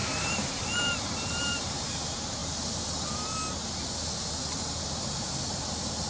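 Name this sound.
macaque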